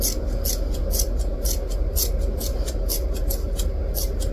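Scissors snipping through yarn strands while trimming a pom-pom into shape: short, even snips at about four a second.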